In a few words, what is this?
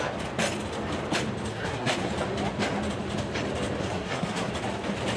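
freight train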